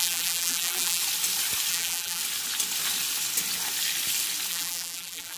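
Diced potatoes sizzling in hot mustard oil in a metal kadai as they are stirred with a spatula, with a few faint clicks of the spatula against the pan. The sizzle eases a little near the end.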